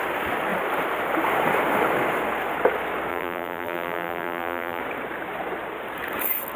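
Steady wash of sea waves and wind, an even rushing noise, with one brief tap about three seconds in.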